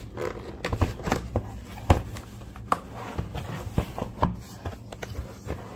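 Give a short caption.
Cardboard shipping box being torn open along its tear strip: irregular ripping and scraping of the cardboard with several sharp snaps.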